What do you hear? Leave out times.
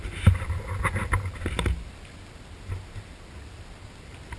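Handheld camera handling noise while walking on a forest trail.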